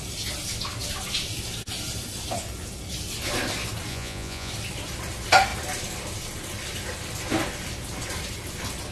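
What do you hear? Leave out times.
Kitchen tap running into a sink as a plate is rinsed, with a couple of knocks.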